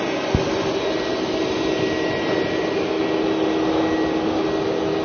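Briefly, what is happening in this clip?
Vacuum cleaners running steadily on carpet: a red tub vacuum, a backpack vacuum and a canister vacuum with a long hose, their motors making a constant whine over the rush of suction.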